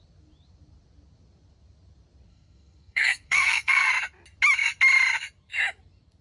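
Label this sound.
rooster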